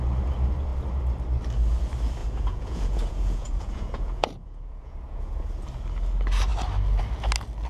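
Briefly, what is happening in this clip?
Steady low rumble of wind and the moving chair heard from inside the closed bubble of a Doppelmayr detachable chairlift.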